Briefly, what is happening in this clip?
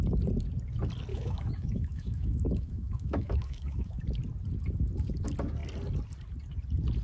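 Kayak being paddled on a lake: water splashing and lapping at the hull, with a few sharper paddle splashes at uneven intervals, over a low rumble of wind on the microphone.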